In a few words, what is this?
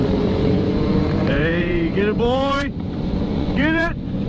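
motorcycle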